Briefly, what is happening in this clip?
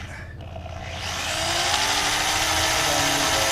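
Electric drill running with a small bit, drilling out a broken bolt in the engine block.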